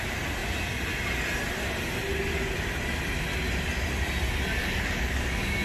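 Covered hopper cars of a freight grain train rolling past: a steady low rumble of steel wheels on rail.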